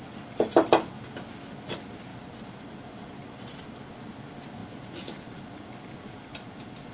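Small clicks and knocks from handling the calculator's circuit boards. There are three quick knocks about half a second in and a fainter one soon after, over faint steady hiss.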